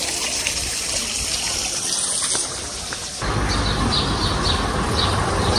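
Small fountain's water splashing and trickling into its stone basin. About three and a half seconds in it cuts to a louder, fuller outdoor background with a run of faint high chirps.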